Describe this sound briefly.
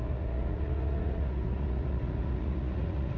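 BMW 330d's M57 three-litre straight-six turbodiesel accelerating hard at full throttle, heard from inside the cabin.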